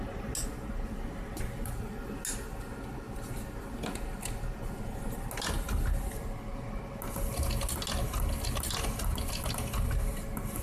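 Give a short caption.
Sharp scattered clicks of tactile push-buttons and switchgear on a Sony DTC-2000ES DAT deck's front-panel board, a few singly early on.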